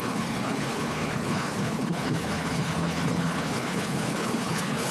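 Car engine and road noise heard from inside the cabin of a moving car, a steady low drone. A single brief knock about two seconds in.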